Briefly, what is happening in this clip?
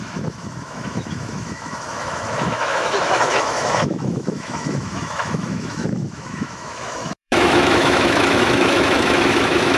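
Diesel machinery engines running.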